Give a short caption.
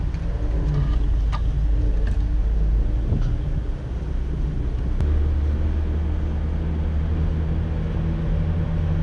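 Daihatsu Feroza 4x4 engine running at low speed on a rough dirt trail, heard from inside the cab, its note rising and falling with the throttle. A few short knocks and rattles come as the vehicle jolts over the ruts.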